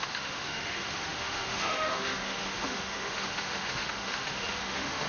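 Steady road traffic noise from a busy city street, with a steady low hum under it.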